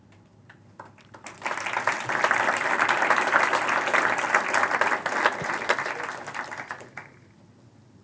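Audience applauding: a few scattered claps, building to full applause about one and a half seconds in, then dying away shortly before the end.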